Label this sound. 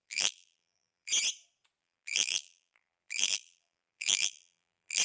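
lovebird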